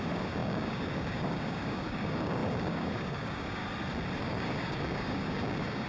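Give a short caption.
Touring motorcycle riding at road speed, heard from a camera mounted on the bike: a loud, steady rush of wind and running noise with no sudden changes.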